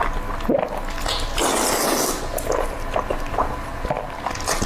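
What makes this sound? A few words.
noodle slurping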